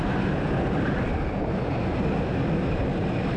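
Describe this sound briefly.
Wooden roller coaster train running at speed on its wooden track, heard from the front car as a steady, loud rumble.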